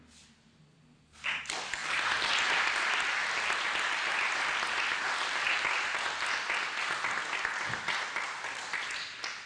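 A grand piano's last chord rings and dies away. Then, about a second in, an audience breaks into applause that lasts about eight seconds and fades out near the end.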